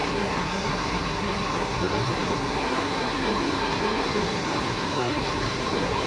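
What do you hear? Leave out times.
Induction cooker running at 2000 W under a stainless steel pot of water: a steady hum and whine with its cooling fan.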